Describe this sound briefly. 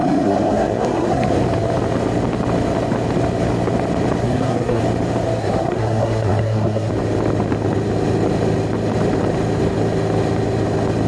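BMW R 1200 GS boxer-twin engine running at road speed, heard from on the bike.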